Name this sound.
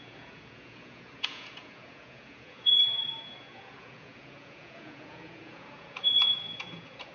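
alarm panel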